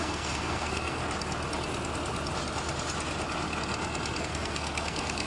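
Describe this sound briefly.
Farmtrac 6055 tractor's four-cylinder diesel engine running steadily as it drives a tractor-mounted combine harvester through its belts and chains. The result is a continuous low engine hum mixed with machinery clatter.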